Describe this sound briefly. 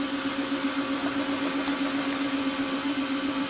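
Milling machine spindle running slowly, about 400 rpm, with a steady, slightly pulsing hum as a 5/16-inch reamer in a collet is fed into a drilled hole.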